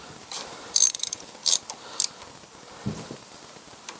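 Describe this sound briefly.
Ratchet clicking in short spells as the bolts of a motorcycle's bar risers are tightened, with sharp metal clicks.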